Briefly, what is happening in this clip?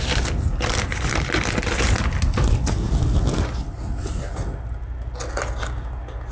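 A plastic cellophane wrapper on a trading-card cello pack being torn open and crinkled by hands in nitrile gloves, with many sharp crackles.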